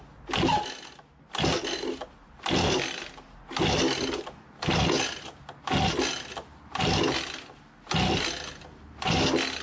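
Recoil starter on an Echo PB-2100 two-stroke leaf blower pulled over and over, about once a second and nine times in all. Each pull is a short whirr of rope and cranking engine that stops dead, and the engine never catches. The owner suspects a sheared key on the fan has thrown the timing off.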